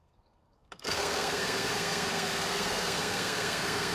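Makita 18V X2 LXT (36V) brushless cordless reciprocating saw starting about a second in on its low speed setting and cutting steadily through pressure-treated 4x6 lumber. A small click comes just before it starts.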